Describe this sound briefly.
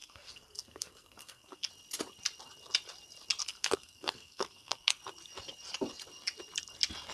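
Close-miked chewing and crunching as two people eat smoked duck and other dishes by hand.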